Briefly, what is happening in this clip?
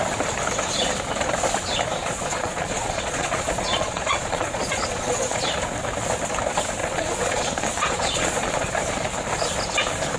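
A flock of caged laying hens clucking steadily.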